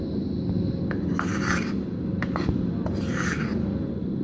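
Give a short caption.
Metal spoon scooping and tipping corn flour into a ceramic bowl.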